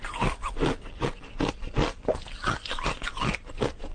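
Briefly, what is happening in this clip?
Frozen matcha green tea ice being bitten and chewed: a continuous stream of rapid, crisp crunches.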